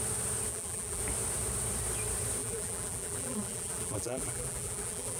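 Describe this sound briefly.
Honeybee swarm buzzing with a steady low hum at close range as the bees crawl up a wooden ramp into a hive. A steady high-pitched tone runs above the hum.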